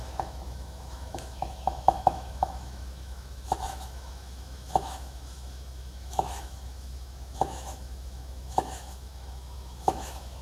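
Kitchen knife chopping through pink cold cut onto a thick wooden chopping board, dicing it into cubes: single sharp knocks a little over a second apart, with a quick run of several between about one and a half and two and a half seconds in. A steady low hum runs underneath.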